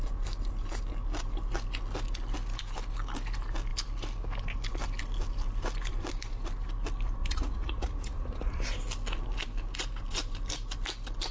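Someone eating seafood close to the microphone: rapid crunching, chewing and wet mouth clicks, many sharp crackles one after another, over a steady low electrical hum.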